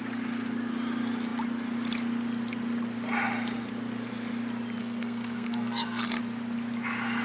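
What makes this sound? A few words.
gulls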